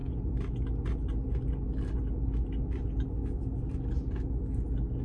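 Close-up crunchy chewing of a crispy buttermilk-breaded fried chicken sandwich: a quick, irregular run of small crunches. Under it is a steady low hum inside a vehicle cab.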